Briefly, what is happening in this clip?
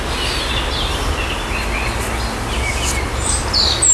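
Songbirds singing.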